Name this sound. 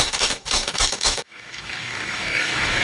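tap water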